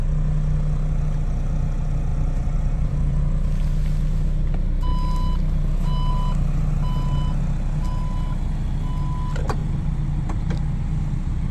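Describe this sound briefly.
Car running steadily with a low hum.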